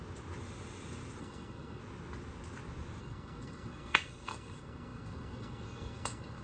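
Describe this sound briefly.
Steady low background noise with a few short, sharp clicks.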